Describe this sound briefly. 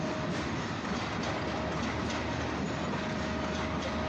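Bangladesh Railway passenger coaches rolling slowly along the tracks: a steady rumble with wheels clicking over rail joints under a low engine drone.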